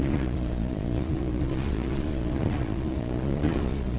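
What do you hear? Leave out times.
Speedboat running flat out across open-ocean chop: a steady engine tone under a loud rush of wind and water.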